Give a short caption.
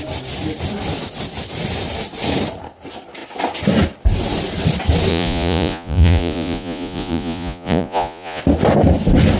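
Paint roller on an extension pole being rolled over a wall in irregular back-and-forth strokes, with short pauses and a few louder knocks.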